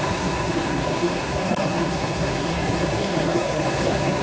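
Steady drone of airport machinery: an even rushing noise with a thin, steady whine running through it, and low rumble on the microphone.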